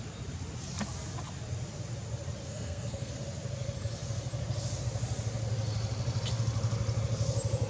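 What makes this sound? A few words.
engine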